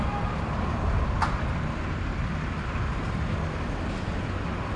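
City street traffic: a steady rumble of passing vehicles, with a single sharp click about a second in.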